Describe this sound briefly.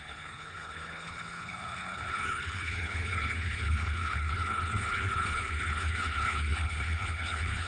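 Snowmobile engine idling steadily.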